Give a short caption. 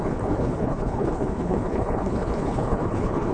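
Dense, steady rumbling noise drone of an experimental noise soundtrack.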